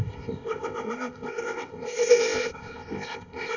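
A flock of small livestock bleating: a few short calls about a second in, then a long, loud, quavering bleat about two seconds in, and another shorter bleat near the end.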